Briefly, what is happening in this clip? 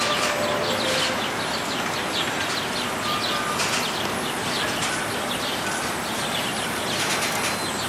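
Moscow monorail train running along its elevated beam overhead: a steady rolling noise.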